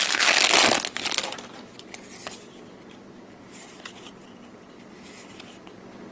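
Foil trading-card booster pack wrapper crinkling loudly for about a second as it is torn open, then a few soft rustles as the cards are handled.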